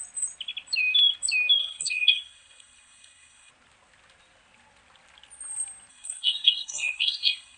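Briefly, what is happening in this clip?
Songbird singing.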